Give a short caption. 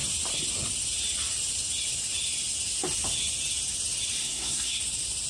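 Steady high-pitched insect chorus, with faint scattered crinkles and soft taps as hands crumble lumps of drying potato starch on a plastic sheet.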